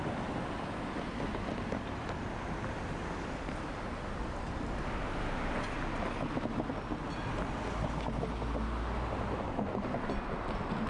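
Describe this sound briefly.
Steady, loud vehicle traffic noise.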